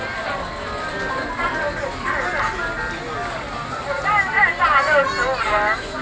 環河道路, Tamsui Dist., New Taipei City - Shopping Street
Shopping Street, Visitor
Sony PCM D50